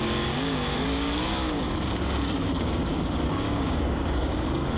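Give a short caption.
On-board sound of a 410 sprint car's V8 engine at racing speed on dirt.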